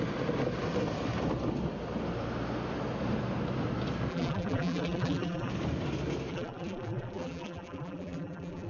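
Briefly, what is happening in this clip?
A train running slowly on rails: continuous running noise with a steady low hum under it.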